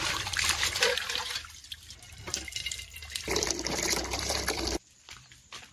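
A stream of water pouring and splashing into an aluminium pot; the pouring cuts off suddenly about four and a half seconds in.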